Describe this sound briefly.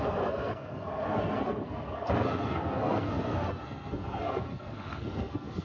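Helicopter turbines and rotor blades running.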